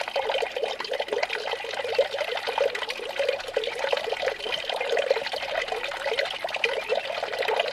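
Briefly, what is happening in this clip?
Steady running water with splashing as a dog is washed by hand in a metal basin.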